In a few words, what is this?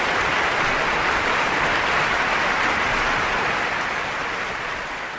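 applause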